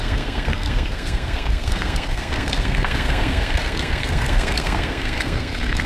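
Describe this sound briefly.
Mountain bike riding over a rough dirt and rock trail: wind rumbling on the camera microphone, with frequent rattles and knocks from the bike.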